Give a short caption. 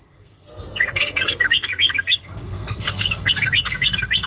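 Female yellow-vented bulbul (trucukan) giving the fast, dense chattering call used to call a male.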